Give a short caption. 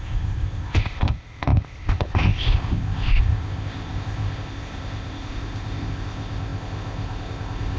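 Outboard motor pushing a boat under way while towing.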